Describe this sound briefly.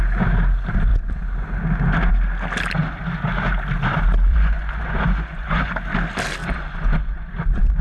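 Water rushing and splashing against the nose of a stand-up paddleboard riding wind-blown swell, with wind rumbling on the microphone.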